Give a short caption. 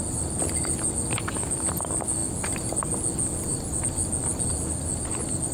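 Insects chirring in a steady, high-pitched chorus, over a low rumble.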